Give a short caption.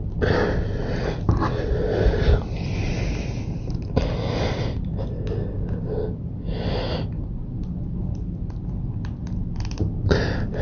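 Hands handling an S.H.Figuarts plastic action figure: fingers rubbing and sliding over the armour pieces in several rustling stretches, with small clicks as the joints are moved.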